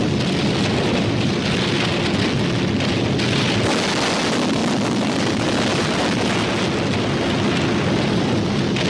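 Steady drone of a four-engine piston bomber's engines under a dense rushing noise, easing off slightly near the end.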